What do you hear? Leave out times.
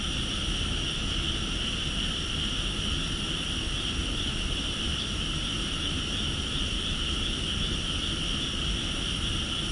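Frogs from a rice paddy calling in a steady, dense chorus, strongest in a high band, over a low background rumble.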